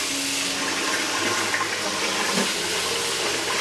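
Kitchen tap running steadily into the sink while dishes are washed by hand.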